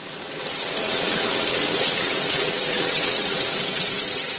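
Water running from a tap into a sink: a steady, dense rush that swells up over the first second and holds.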